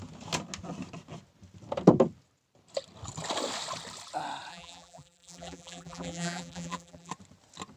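A large fish pulled in on a hand line, splashing and thrashing in the water alongside a small wooden boat before it is swung aboard. Irregular knocks of line and gear against the hull, with one loud thump a little over one and a half seconds in and a long burst of splashing about a second later.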